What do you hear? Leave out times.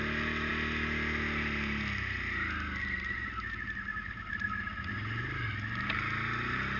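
Can-Am Outlander 800 Max ATV's V-twin engine running under throttle on the move.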